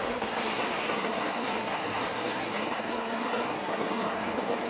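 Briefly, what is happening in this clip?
Eight-car 500 series Shinkansen passing through a station at high speed without stopping.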